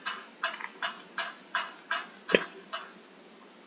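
Computer mouse scroll wheel clicking as the document is scrolled: a faint, even run of about eight clicks, roughly two to three a second, one a little louder near the end, stopping about three seconds in.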